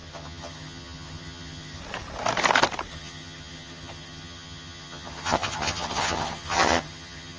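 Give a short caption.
Toy action figures and their cardboard box and plastic packaging tray being handled: a sharp click.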